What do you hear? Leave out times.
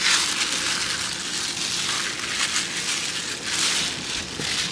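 Thin disposable plastic food glove crinkling and rustling in irregular crackles as a hand massages marinade into raw chicken pieces.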